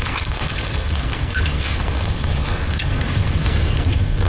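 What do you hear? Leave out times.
A car ride heard from inside the cabin: a steady low road and engine rumble with scattered light clicks and rattles.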